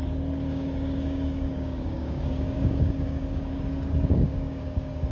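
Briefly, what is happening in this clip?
A vehicle's motor hums steadily while rolling along a dirt road, its pitch shifting a little, over a low rumble from the ground.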